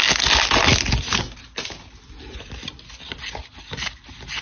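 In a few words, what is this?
card pack wrapper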